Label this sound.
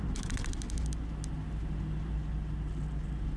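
car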